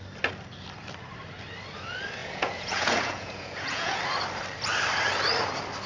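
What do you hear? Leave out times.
Several battery-powered radio-controlled cars driving on asphalt: electric motor whines rise and fall in pitch as they speed up and slow down, over the rush of tyres on the pavement.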